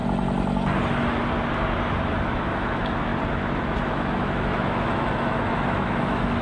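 Blackpool heritage double-deck tram running along the tramway: a steady low hum under an even rumbling noise that swells about half a second in.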